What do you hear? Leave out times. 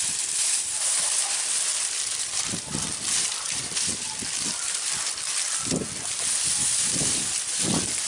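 Cattle pulling at and chewing dried tree hay, leafy branches cut mainly from ash and elm: a steady rustling and crackling of dry leaves and twigs.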